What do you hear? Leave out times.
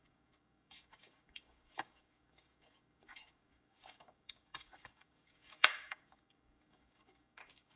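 Scattered clicks, scrapes and taps of hands and a plastic pry pick working at the bottom cover of an ASUS UX301L laptop, trying to pry the stuck panel loose.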